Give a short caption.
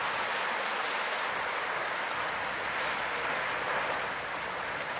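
Dense, continuous splashing of water as a packed tank of African catfish (Clarias) thrash at the surface during feeding, sounding like heavy rain.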